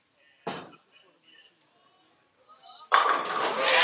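A bowling ball laid down on the wooden lane with a short thud under a second in, then a sudden loud crash of pins being struck about three seconds in.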